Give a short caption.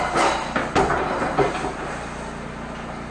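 Gasoline engine of a high-pressure sewer jetter running steadily.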